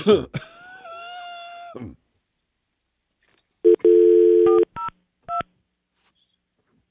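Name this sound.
telephone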